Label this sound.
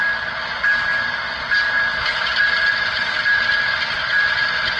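model train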